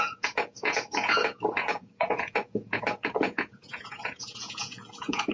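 Wooden spatula stirring a pot of stew, knocking and scraping against the stainless steel pot in a quick, irregular run of taps. About three and a half seconds in, a paper packet of kare-kare seasoning mix rustles as it is poured in.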